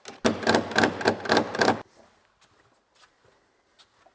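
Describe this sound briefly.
Carpentry work noises.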